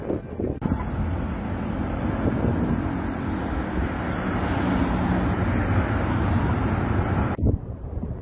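Electric tram passing along a street, a steady rumble of wheels on rails and running motors with a low hum. It starts abruptly about half a second in and cuts off near the end, with wind gusting on the microphone either side.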